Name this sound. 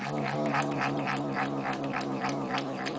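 cat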